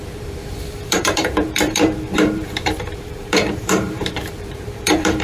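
Sharp metallic clicks and clinks of a hand tool working on a water heater's gas control valve and its fittings. They come in irregular clusters starting about a second in.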